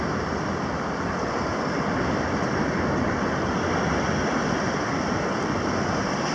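Steady sea surf washing against a rocky breakwater, with wind. It is an even, unbroken rush with no single wave crash standing out.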